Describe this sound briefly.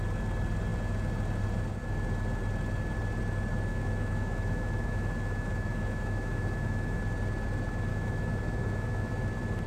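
Helicopter cabin noise in level flight: a steady low rotor drone with a thin, steady high tone over it.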